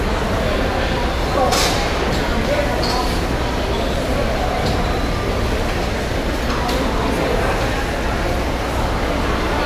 Sao Paulo, Frei Caneca Shopping Centre, cafe